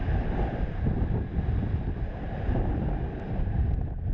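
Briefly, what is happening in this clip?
Wind from the paraglider's airspeed buffeting the camera microphone in flight: a loud, steady rushing rumble that eases briefly a few times.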